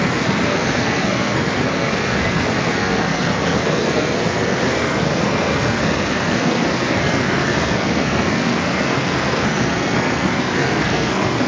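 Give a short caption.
Loud, steady rush of river whitewater pouring and splashing over boulders in a small cascade.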